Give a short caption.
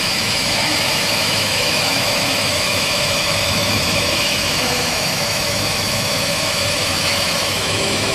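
CNC lathe running through a turning pass, spindle at about 1200 rpm with the tool feeding along the workpiece: a steady machine hum and whine with a high steady tone.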